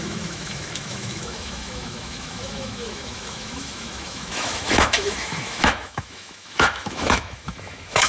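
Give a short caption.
Hatchet chopping firewood.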